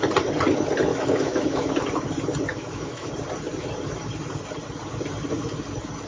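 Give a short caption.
Countertop blender running at high speed, blending a jar of ice, ice cream and oat milk into a shake.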